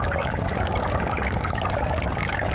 Walking Holme Stream
Stereo hydrophone recording of a small stream below Holme Moss summit.
Kirklees, UK, April 2011